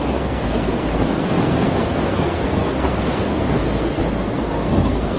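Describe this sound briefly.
River whitewater rapids rushing and churning, a loud, steady sound of turbulent water close by.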